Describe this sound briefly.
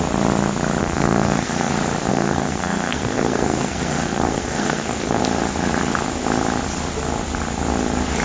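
A tabby kitten purring steadily while being stroked: a low, quiet rumble that pulses with each breath.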